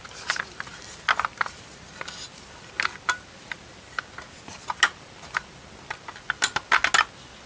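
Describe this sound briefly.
Small metal and plastic parts and hand tools handled on a worktable: scattered irregular clicks and taps.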